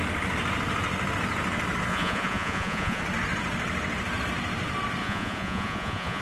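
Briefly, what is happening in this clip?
Diesel locomotive running as the train approaches, a steady low engine drone with an even noise over it.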